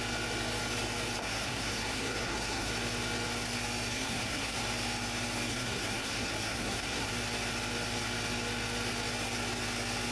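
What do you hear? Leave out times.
Electric power tool running steadily while it scrubs a two-stroke weed eater piston clean, with a continuous scraping, grinding noise over the motor's hum that shifts several times as the piston is pressed on and moved about.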